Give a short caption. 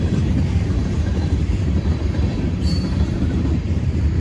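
Freight train rolling past close by: a steady, loud rumble of wheels and cars on the rails.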